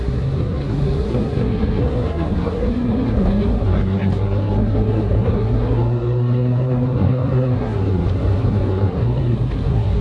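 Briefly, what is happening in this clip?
Van engine and tyre noise heard from inside the cabin while driving on a packed-snow road. The engine note rises and falls slowly as the speed changes.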